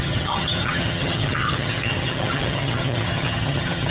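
Running steam distiller: a steady low hum with water trickling and a few faint drips.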